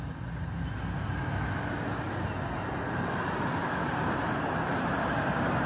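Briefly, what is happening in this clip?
Diesel freight locomotive approaching slowly at the head of an autorack train, its engine rumble and wheel noise growing gradually louder.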